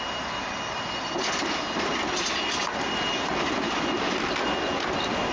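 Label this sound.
tram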